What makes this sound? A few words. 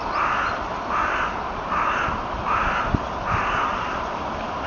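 crow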